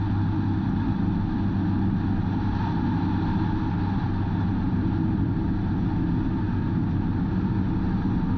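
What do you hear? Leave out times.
Hornets-class race car engine running steadily at a nearly constant pitch, with little change in revs.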